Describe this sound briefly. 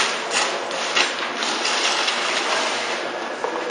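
A steel crowbar scraping and prying against the metal frame and glass of a security display case in a run of short, rough strokes.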